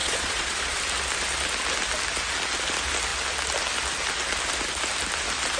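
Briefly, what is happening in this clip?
Steady, even outdoor hiss on a camera's soundtrack, like light rain or wind noise, with a low rumble underneath.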